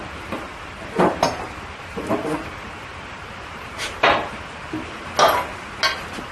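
Metal-on-metal clanks and knocks as a cast-iron engine part is lifted off the steel plates of a press and handled. A few lighter knocks come early, then three sharp, loud clanks in the second half.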